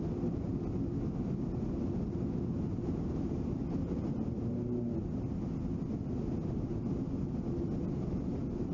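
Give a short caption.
Whitewater rushing steadily over a river falls, a loud, deep, unbroken rush.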